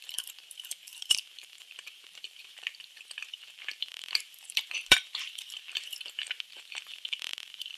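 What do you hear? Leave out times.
Close-miked chewing and mouth sounds of a person eating a chocolate dessert: a steady run of quick, crackly clicks.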